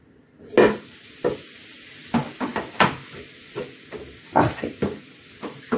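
Crêpe cooking on the hot plate of an electric crêpe maker with a faint steady sizzle, and a dozen or so light taps and clicks as the crêpe is handled and a spatula is put down, the loudest about half a second in.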